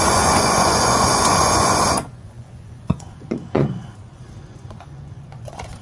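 Gas torch flame burning with a steady rushing noise, cut off suddenly about two seconds in as the torch is shut off. A few sharp clicks follow.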